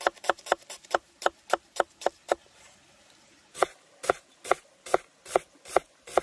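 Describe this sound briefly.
A broad-bladed chef's knife striking a wooden cutting board.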